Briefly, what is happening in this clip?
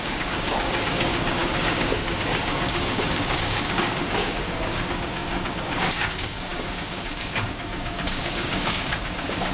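Automatic box packing line running: steady machine noise with a low hum, and frequent clacks and knocks from the conveyors and pusher mechanisms.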